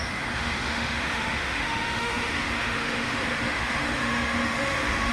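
Seoul Metro Line 1 electric train pulling away from the station, its VVVF inverter traction motors whining in several tones that rise slowly as it gathers speed, over a steady rumble of wheels on rail.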